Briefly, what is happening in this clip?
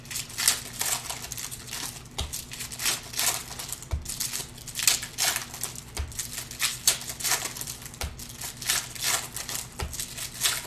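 A stack of Panini Prizm trading cards being flipped through by hand, each card clicking as it is slid off the pile, in a quick, uneven run of clicks.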